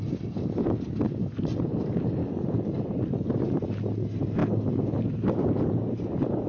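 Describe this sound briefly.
Small pickup truck's engine running as it drives slowly away up a dirt track, with wind on the microphone. Short crunching ticks of footsteps on the dirt run through it.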